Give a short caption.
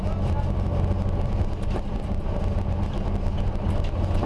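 Scania OmniCity single-deck bus's diesel engine and running gear heard from inside the passenger saloon while the bus drives along: a steady low drone with occasional short clicks.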